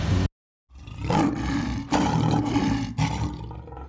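Lioness roaring in a run of deep, rough calls, with three strong pulses about a second apart. Just before them, a brief cut drops the audio to silence.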